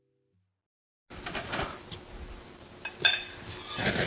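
Silence for about the first second, then faint handling sounds and a metal spoon clinking once, sharply, against a ceramic plate about three seconds in.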